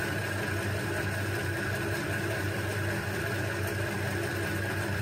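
Steady low background hum with a faint, constant high tone above it, unchanging throughout; no handling clicks or knocks stand out.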